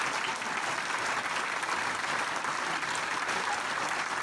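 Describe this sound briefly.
Audience applauding steadily in a large conference room, many people clapping at once.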